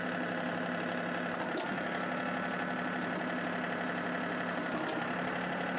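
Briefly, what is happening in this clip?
John Deere tractor's engine running steadily in park.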